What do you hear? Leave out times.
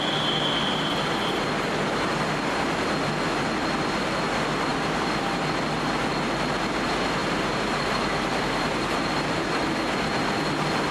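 V/Line N Class diesel locomotive running steadily, with a steady high whine over the engine noise.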